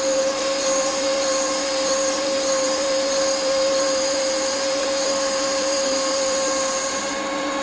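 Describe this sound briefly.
Boschert Profi-28 hydraulic press brake running.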